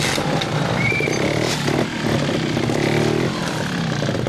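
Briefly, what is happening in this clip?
GasGas two-stroke trials motorcycle engine running and being blipped as the bike climbs over rocks, with scattered knocks and clatter.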